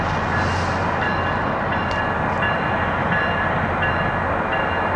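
UTA FrontRunner commuter train running along the track as it pulls away, a steady, even rail noise with a low hum and faint high tones.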